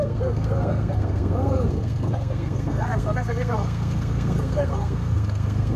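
Steady low rumble of a motorcycle riding along, with a man's voice calling out over it in drawn-out rising-and-falling sounds.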